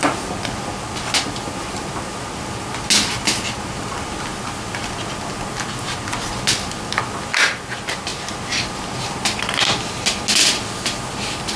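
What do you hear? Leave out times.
Irregular sharp plastic clicks and snaps as the plastic handle shell of a rechargeable electric mosquito racket is handled and prised apart.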